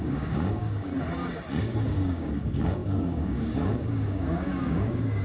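Drag car engine revving loudly at the start line, its revs rising and falling with brief dips.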